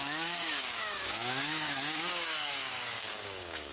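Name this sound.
chainsaw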